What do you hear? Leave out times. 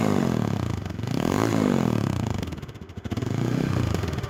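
TVS Apache RTR 180's single-cylinder four-stroke engine breathing through an aftermarket Akrapovic carbon-fibre slip-on silencer, stationary.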